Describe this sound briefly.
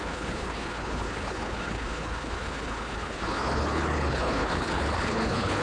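Steady road traffic noise.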